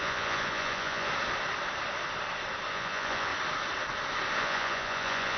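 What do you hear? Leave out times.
Steady rush of wind on the microphone of a Honda CBR125R running at high speed, with the drone of its small single-cylinder engine underneath.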